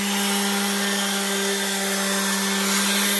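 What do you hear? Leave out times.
Milwaukee M18 cordless orbital sander running at a steady speed, pressed against the work with a sanding hiss.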